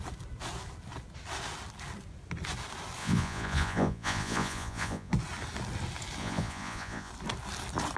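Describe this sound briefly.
Hands pressing and stretching bubbly, foamy slime.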